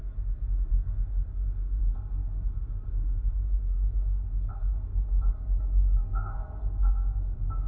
Lithuania, Kloviniai, cell tower's cable
cell tower's support cable recorded with contact microphones
3 July 2013, ~15:00